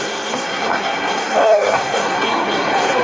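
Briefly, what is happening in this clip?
Melbourne Metro electric suburban train running along the platform, its wheels clicking over the rail joints.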